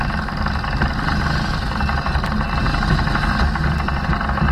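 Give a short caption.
Yamaha XT225's air-cooled single-cylinder engine idling steadily close by, with the engines of other motorcycles running nearby.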